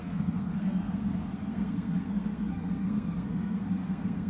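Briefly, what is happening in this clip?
Steady low hum of a wine fridge's cooling unit, its fan and compressor running.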